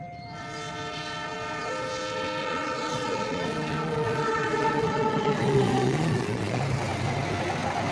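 Diesel locomotive's horn sounding one long blast of several tones together, its pitch sagging slightly near the end. As the horn stops, the rumble of the passenger train passing close by takes over.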